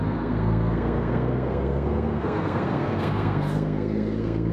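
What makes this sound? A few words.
truck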